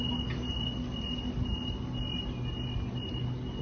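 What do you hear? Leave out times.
Door-closing warning on a Sydney Trains Waratah double-deck train.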